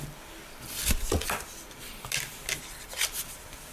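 Tarot cards being shuffled and handled by hand: a few scattered soft flicks and taps of card on card.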